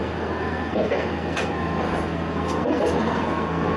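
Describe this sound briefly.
Diesel railcar running on the line: a steady engine drone with a slowly rising gear whine as it gathers speed.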